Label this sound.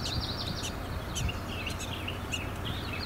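bird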